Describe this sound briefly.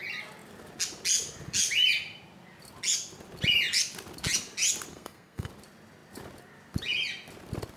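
Budgerigar chirping and squawking: a string of short, sharp calls in quick clusters of two or three, with short gaps between them.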